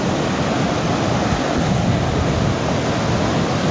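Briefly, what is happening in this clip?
Fast mountain creek rushing over boulders: a steady whitewater noise that grows louder as the creek gets close.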